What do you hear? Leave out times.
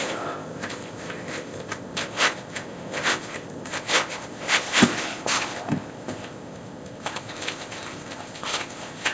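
Plastic packaging bag crinkling and rustling and foam packing scraping as an all-in-one computer is worked out of its box.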